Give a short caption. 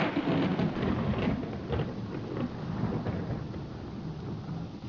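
Thunderstorm.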